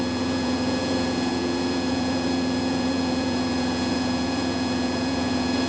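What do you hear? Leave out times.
Cessna 172's piston engine and propeller running steadily in cruise, heard inside the cabin as an even drone with several constant tones.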